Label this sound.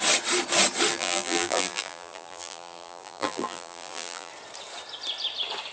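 hand saw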